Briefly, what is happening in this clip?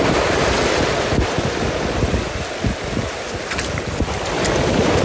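Surf breaking and washing up the beach, with wind on the microphone.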